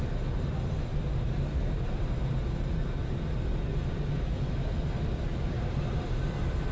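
Steady low rumble in a large hall, with a faint whine from electric RC airplane motors.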